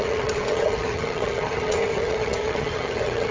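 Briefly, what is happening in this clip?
A steady hum at one pitch, with faint light scrapes and ticks as cheese is grated by hand over an omelette in a nonstick frying pan.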